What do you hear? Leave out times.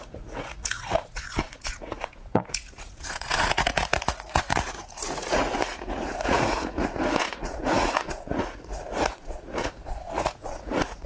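Close-miked biting and chewing of frosty ice blocks.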